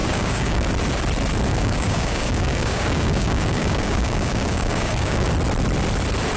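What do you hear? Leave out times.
Eurocopter EC135 helicopter lifting off and climbing slowly in a low hover. Its rotor and twin turbine engines run loud and steady, and the rotor downwash buffets the microphone.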